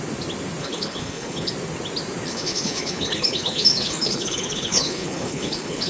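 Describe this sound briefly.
Songbirds singing in short twittering phrases, repeated with pauses, over the steady rush of a fast mountain stream.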